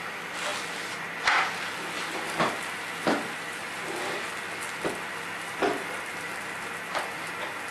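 Kitchen clatter: a handful of sharp, irregular knocks and clicks, the loudest about a second in, over a steady faint hiss.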